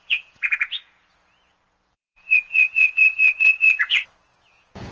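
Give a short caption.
Budgerigars chirping, with a warbling run of chatter, over steady background noise.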